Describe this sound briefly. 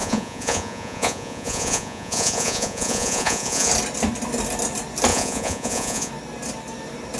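Electric hand mixer running in a stainless steel bowl, beating an egg into creamed butter and sugar, its beaters clattering against the metal.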